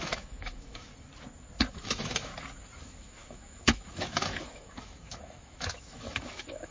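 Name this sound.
handling noise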